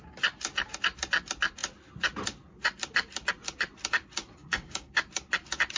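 Homelite XL-12 chainsaw's manual chain oiler being pumped: a quick, uneven run of sharp clicks, about five a second. It is the sign that the oiler is pumping again after its plunger O-ring was replaced.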